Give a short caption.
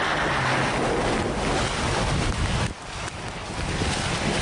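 Vehicle engine running as tyres splash through muddy water, with wind buffeting the microphone.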